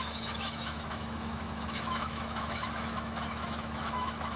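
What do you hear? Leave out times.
Komatsu D31A crawler bulldozer's diesel engine running at a steady pitch, with scattered metallic clinks from the machine and its steel tracks.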